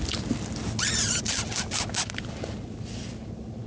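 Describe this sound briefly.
Handling noises inside a parked car as a laptop is got out and opened: scattered scrapes, rustles and sharp clicks.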